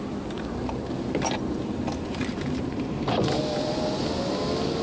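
Car driving, heard from inside the cabin: steady engine and road rumble with a few light clicks. About three seconds in there is a sharp knock, followed by a thin whine lasting about two seconds.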